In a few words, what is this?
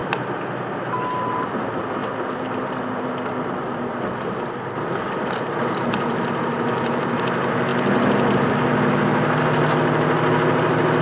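truck air horn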